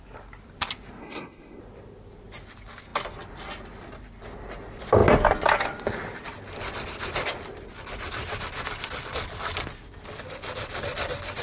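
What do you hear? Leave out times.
Wire brush scrubbing steel brake pad hardware clamped in a vice, in long stretches of rapid rasping strokes, cleaning the clips. Sharp metallic clicks come between the stretches.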